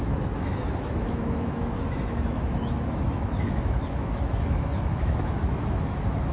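Steady low rumble of distant city traffic, with a few faint high bird chirps from about one and a half seconds in.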